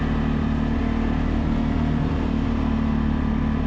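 CF Moto 625 ATV's single-cylinder four-stroke engine running at a steady pace while riding on a gravel track, its note holding even throughout.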